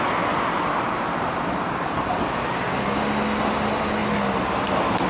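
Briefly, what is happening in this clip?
Steady outdoor traffic noise.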